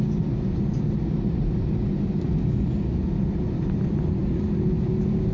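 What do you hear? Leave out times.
Airbus A320 with IAE V2500 turbofans heard from inside the cabin while taxiing: a steady low engine rumble.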